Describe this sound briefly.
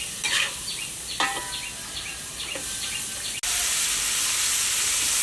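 Hot oil sizzling in a metal wok as garlic, spring onion, squid and pig tongue stir-fry, with a metal spatula scraping and clanking against the wok many times.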